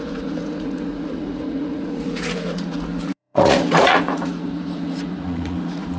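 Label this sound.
welder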